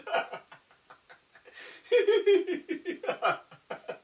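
A man and a woman laughing together as a laughter-yoga exercise: a brief burst of laughter, then, about two seconds in, a long run of rhythmic 'ha-ha-ha' laughs that falls in pitch.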